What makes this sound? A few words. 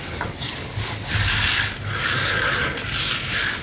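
safety razor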